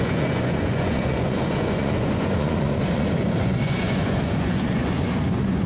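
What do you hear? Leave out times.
Boeing 757-200's Pratt & Whitney PW2000-series turbofans at takeoff thrust: a loud, steady jet roar with a faint high whine on top.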